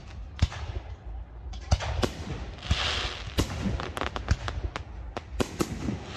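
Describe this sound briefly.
Aerial fireworks display.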